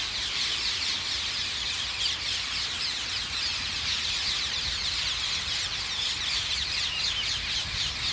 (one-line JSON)
{"title": "Garden of Remembrance, London Borough of Lewisham, London, UK - Intense Parakeet Roost: Hither Green Cemetery", "date": "2013-08-14 20:30:00", "description": "Thousands of Ring-necked Parakeets gather to roost in this line of poplar trees in Hither Green Cemetery. The sound is reminiscent of Hitchcock's 'The Birds'. They begin to fly in about an hour before sunset and keep up this intense conversation until they gradually quieten as night falls.", "latitude": "51.44", "longitude": "0.01", "altitude": "40", "timezone": "Europe/London"}